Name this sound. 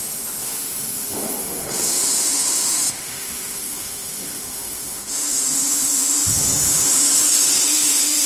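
snake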